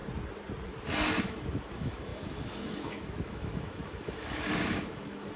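Steady low hum and rumble of a garment sewing room, with two brief half-second rushes of noise, about half a second in and near the end.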